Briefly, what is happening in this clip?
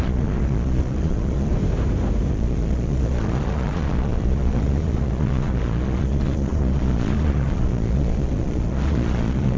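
Steady wind rumble on the microphone of a camera mounted on a motorcycle cruising at about 100 km/h, with the bike running underneath.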